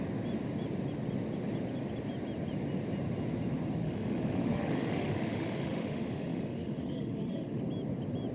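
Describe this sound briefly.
Ocean surf: a continuous low rumble of waves breaking and washing up a sandy beach.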